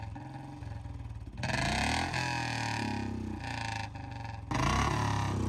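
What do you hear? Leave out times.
Royal Enfield BS6 Bullet's single-cylinder engine revved in three blips.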